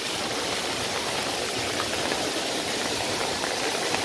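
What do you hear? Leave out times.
Steady rush of a waterfall and the stream cascading over the boulders below it.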